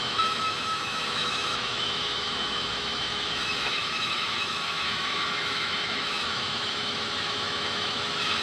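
Sawmill band saw running steadily while a hardwood plank is ripped through it. A loud, even whine from blade and motor continues without break.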